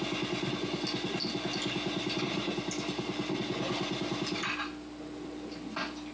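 A small motor running with a rapid, even pulse. It cuts off with a click about four and a half seconds in, leaving a faint steady hum, and two sharp clicks follow.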